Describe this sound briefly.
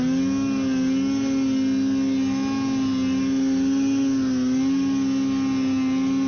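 Snowmobile engine running under changing throttle.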